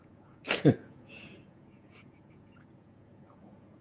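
A person sneezing once, about three-quarters of a second in, followed by a short breathy hiss.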